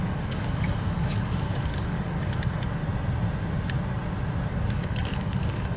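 Steady low outdoor rumble with faint scattered ticks.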